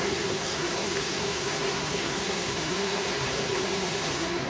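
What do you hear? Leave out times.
Fully automatic pallet wrapper running as it wraps a pallet in stretch film.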